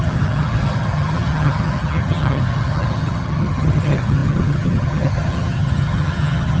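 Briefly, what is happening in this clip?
Light propeller planes' engines running in the distance as they taxi.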